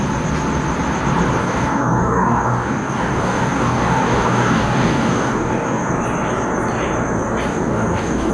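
Steady background noise with no distinct events: an even ambient hiss.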